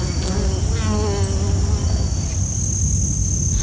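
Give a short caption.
Honey bees buzzing close by at a hive entrance, their wing buzz wavering up and down in pitch.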